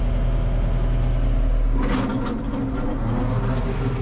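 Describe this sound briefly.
Case IH 75C tractor's diesel engine running steadily, heard from inside the cab.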